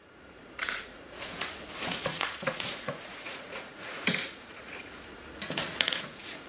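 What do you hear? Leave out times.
Plastic sheeting and bubble wrap rustling while the parts of a foldable table, its white tubular legs among them, are handled, with repeated clattering knocks and clacks as they bump against each other and the tabletop.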